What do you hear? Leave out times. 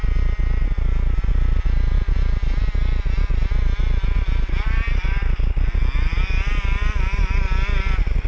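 Distant buzz of a 27cc two-stroke gas engine in a large-scale FG RC truck.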